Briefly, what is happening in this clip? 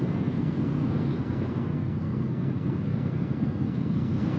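Motorcycle engine heard from the rider's seat, under way on the road.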